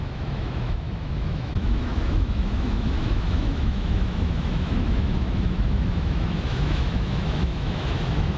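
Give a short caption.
Ocean surf breaking, with wind rumbling on the microphone.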